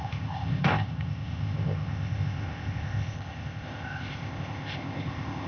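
Steady low droning hum, with a single sharp knock of a kitchen utensil about a second in, and a few faint short chirps.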